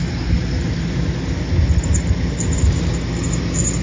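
Rustling and bumping as a cat wrestles a toy on a cord on a fleece blanket, close to the microphone. From about halfway on come faint, very high ticks, several a second.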